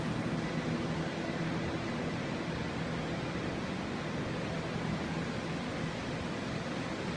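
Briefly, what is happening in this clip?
Water-damage drying equipment, several air movers and dehumidifiers, running together: a steady rush of air with a low hum that swells and fades.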